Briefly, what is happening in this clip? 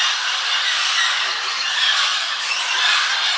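A large flock of parrots, mealy amazons and blue-headed parrots, calling all at once: a continuous din of overlapping squawks and screeches.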